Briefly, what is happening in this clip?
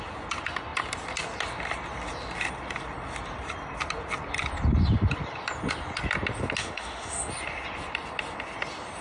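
Screwdriver undoing the T15 Torx screws in a Dyson V8's plastic cyclone housing: scattered small clicks and ticks of the bit and screws against the plastic.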